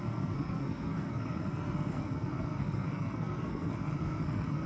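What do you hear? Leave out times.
Propane burner running with a steady, even rush of flame while a steel rod is heated in it.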